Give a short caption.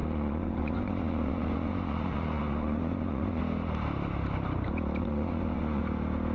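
Dirt bike engine running hard over the track, revving up and dropping off several times as the throttle opens and closes, with some clatter from the bike over rough ground.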